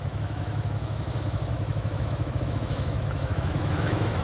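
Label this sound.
motorcycle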